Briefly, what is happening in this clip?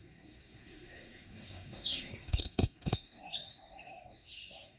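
Caged mantenan gunung, a black-headed, orange-red songbird, singing in repeated bursts of rapid, high-pitched twittering.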